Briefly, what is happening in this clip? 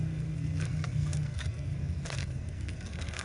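Steady low rumble of a motor vehicle engine running nearby.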